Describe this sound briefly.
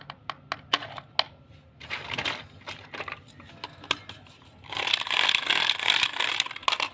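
Small hollow plastic toy pieces being handled, clicking and clacking against one another, with three bouts of rustling.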